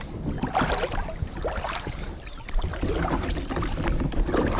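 Inflatable rubber boat being paddled in and landed: small water splashes with scattered light knocks and rustles from paddles and handling.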